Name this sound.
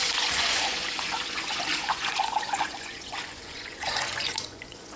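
pouring liquid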